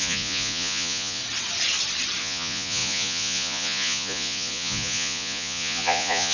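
Running water, a steady even hiss, from water being used to wash down the house.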